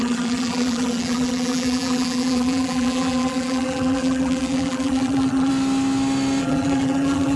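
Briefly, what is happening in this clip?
Honda K20 four-cylinder engine in a Civic EG9 accelerating hard through the gears. The engine note climbs steadily in each gear and drops sharply at four upshifts.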